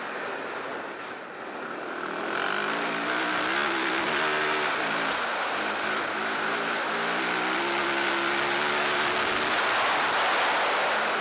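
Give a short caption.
Rally motorcycle engine at speed, its pitch climbing and falling again and again as the rider accelerates, shifts and eases off.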